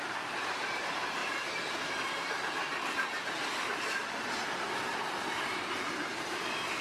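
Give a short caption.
Double-stack intermodal freight train cars rolling past: a steady, loud rolling noise of steel wheels on rail, with a faint high-pitched wheel squeal wavering in and out.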